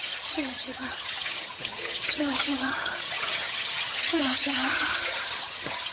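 Water poured from a pot over a stone Shiva lingam in a ritual bathing, splashing and trickling steadily. Short voice sounds come over it a few times.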